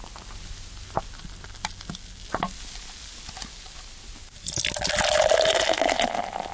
pouring can
Recorded two can / tins with beer
soda, drink, beverage, can, aluminum, liquid, glass, pouring, tin